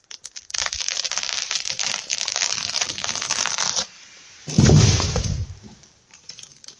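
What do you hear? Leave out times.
An axe driving an orange plastic felling wedge into the back cut of a standing tree.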